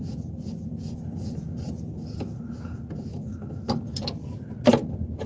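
Small metallic clicks and rubbing as a throttle cable and its slide are worked out of the top of a snowmobile carburetor by a gloved hand. Light ticking runs through, with a few sharper clicks in the second half, the loudest about four and a half seconds in, over a steady low hum.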